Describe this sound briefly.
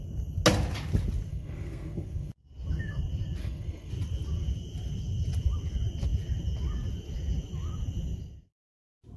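WorkTuffGear C.U.M.A. King Destructo cleaver, a heavy SK85-steel chopper, chopping into a green tree branch.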